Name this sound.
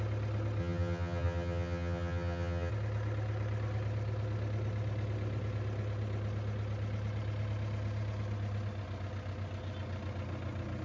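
bus engine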